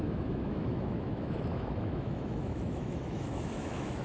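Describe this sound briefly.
Fast water rushing steadily down a lake spillway, with some wind noise on the microphone.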